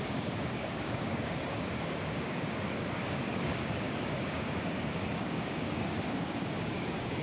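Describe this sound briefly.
Steady rushing noise of the Parvati River in full flood, fast muddy water running high in its channel.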